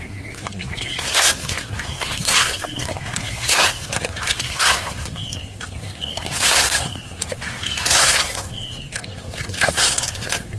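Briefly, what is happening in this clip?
Wet mud and water sloshing and squelching in about eight separate bursts as hands and live eels move in wet mud and a woven bamboo basket.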